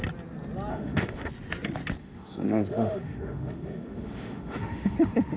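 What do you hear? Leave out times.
Scattered knocks and clatter of gear being handled on a plastic fishing kayak, over a steady low rumble.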